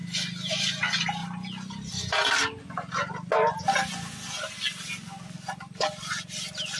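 Metal cooking pots and bowls clanking together as they are washed and stacked, with a loud clatter about two and a half seconds in and a sharp knock a second later. A steady low hum runs underneath.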